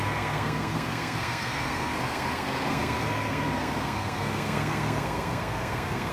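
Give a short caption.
Steady street traffic and idling vehicle engines, a constant low hum under road noise.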